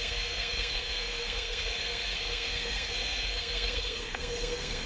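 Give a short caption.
Motorcycle riding at steady speed on the open road: a steady engine and road drone under heavy wind rumble on the microphone.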